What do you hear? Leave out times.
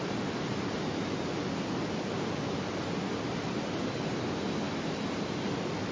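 Waterfall rushing steadily: an even, unbroken noise of falling water.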